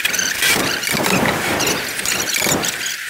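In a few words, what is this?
power drill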